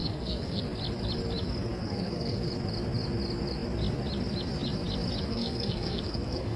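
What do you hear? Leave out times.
Insects chirping.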